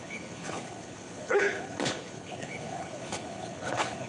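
Sharp slap sounds from a kung fu form being performed: a loud slap about two seconds in and a lighter one near the end, from the performer's hands or feet striking. Just before the loud slap there is a brief pitched call.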